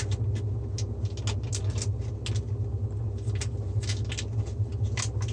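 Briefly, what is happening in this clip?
Crackling and clicking of the plastic film lid and tub of a pack of momen tofu being picked at and peeled open over a stainless steel sink, over a steady low hum.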